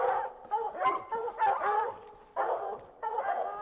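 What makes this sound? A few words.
dog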